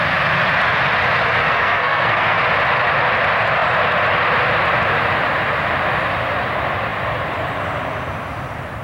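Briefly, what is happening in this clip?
Cessna 750 Citation X business jet landing, its two Rolls-Royce AE 3007 turbofans whining with high tones that slide downward as it passes low over the runway. The jet noise dips, swells again during the rollout down the runway.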